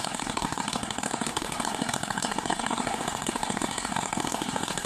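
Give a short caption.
Jerry Howell V-twin model petrol engine running at a fast, even beat.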